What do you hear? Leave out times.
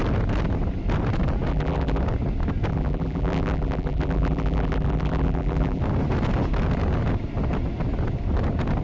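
Suburban electric local train running at speed, heard at an open carriage window: a steady rumble of wheels on the rails with wind buffeting the microphone.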